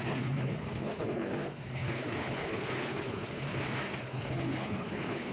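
A motor running with a steady low drone.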